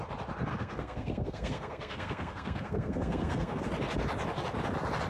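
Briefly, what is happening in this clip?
Steam locomotive working hard with a passenger train.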